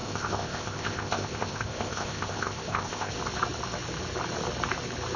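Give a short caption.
Food cooking on a stove: liquid bubbling and crackling steadily over a low steady hum, with the sound changing abruptly a few times as if cut between short clips.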